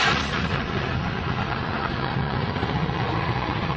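Military helicopter's engine and rotors running steadily, with a burst of gunfire ending just after the start.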